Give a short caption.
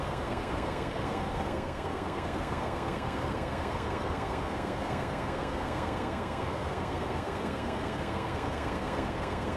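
Diesel passenger train standing at a platform: a steady idling rumble with a low hum.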